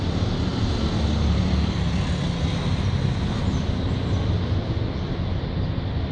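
Street traffic: a steady wash of vehicle engines and tyre noise, with a low engine hum throughout.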